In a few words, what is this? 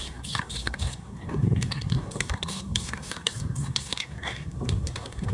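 handling noise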